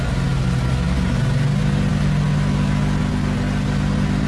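Toyota Land Cruiser FJ40 engine running at a steady idle just after starting.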